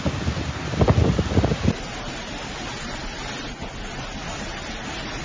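Storm wind gusting hard against the microphone over heavy rain. About one and a half seconds in it changes abruptly to a steady hiss of driving rain.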